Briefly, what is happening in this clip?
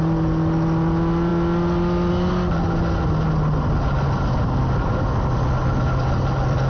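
Mini stock race car's engine, loud from inside the cockpit, running hard and climbing slowly in pitch along each straight.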